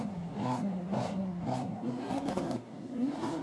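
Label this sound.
car engine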